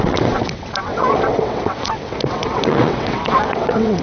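Waterfowl calling: a busy run of short quacking and honking notes, with one sharp click about two and a half seconds in.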